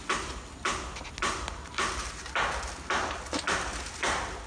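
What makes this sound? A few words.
broom sticks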